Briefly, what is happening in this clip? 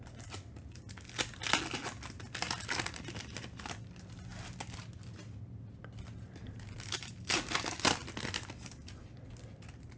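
Foil trading-card pack wrappers being torn open and crinkled by hand.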